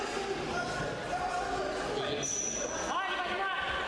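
Several voices talking and calling out, echoing in a large sports hall, over repeated dull thuds, with a brief high tone about halfway through.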